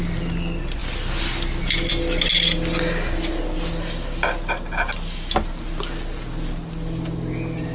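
Metal licence plate holder bracket and its fittings clinking and knocking as they are handled. A cluster of sharp clinks about one and a half to two and a half seconds in is the loudest part, with a few lighter knocks later, over a steady low hum.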